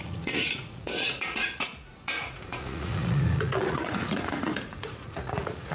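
Metal ladle scooping thick curry from a wok into an aluminium pressure cooker, clinking and scraping against the pots. About three seconds in, the pressure cooker's aluminium lid is set on and twisted to lock, metal scraping on metal.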